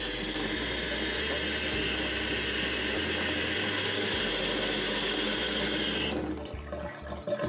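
Hot water poured from a pitcher in a steady stream into a bathtub drain, splashing on the tub and drain. The pour stops about six seconds in. It is the flush that tests whether the drain cleaner has cleared the clog.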